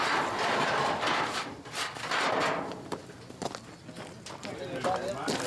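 Metal shovel scraping and scooping hot coals in a barbecue pit, in long rasping strokes during the first three seconds, then lighter clinks and knocks.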